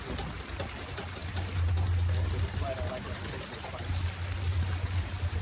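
A low rumble that swells and fades in gusts, loudest about one and a half seconds in and again near the end, with faint, muffled voices and a few light clicks under it.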